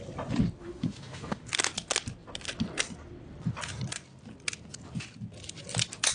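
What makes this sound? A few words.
kitchen shears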